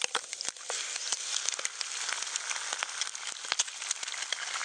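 Bacon strips and an egg sizzling in a frying pan: a steady hiss with many small pops and crackles.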